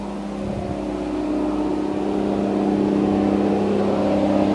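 Regional passenger multiple-unit train approaching on the tracks: a steady hum with two held low tones that grows gradually louder.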